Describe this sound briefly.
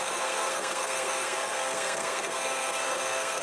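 Hot-air popcorn maker running: a loud, steady fan and motor drone.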